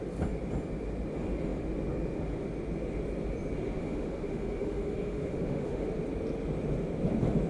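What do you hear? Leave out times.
A Moskva (81-765) metro train heard from inside the carriage, running at speed: a steady rumble of wheels on rail.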